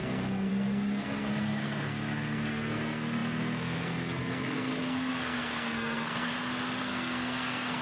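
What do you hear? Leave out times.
Diesel engine of a modified John Deere 4430 pulling tractor running at full power as it drags a weight-transfer sled down the track.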